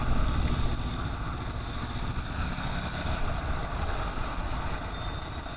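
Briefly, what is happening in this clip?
Yamaha MX King 150 motorcycle running as it pulls away and rides off, its single-cylinder engine under a low rush of wind on the helmet microphone.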